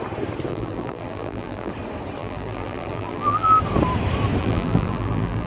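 Road noise from a moving open tuk tuk: engine running and wind buffeting the microphone, with a short wavering high squeal about halfway through.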